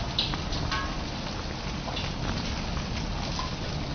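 Heavy hail mixed with rain pelting a wet paved courtyard: a steady dense patter with scattered sharp ticks of stones striking the ground.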